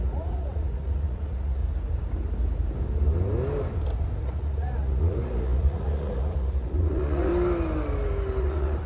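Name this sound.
UTV engine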